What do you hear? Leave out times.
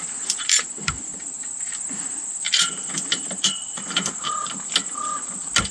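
Scattered clicks, taps and small knocks of plastic and metal parts as hands fit a new turn signal switch onto a semi truck's bare steering column.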